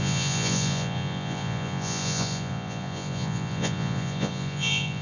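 A cardboard appliance box being handled and turned on a counter: cardboard rubbing and sliding in two short stretches, then a few light taps and knocks, over a steady low background hum.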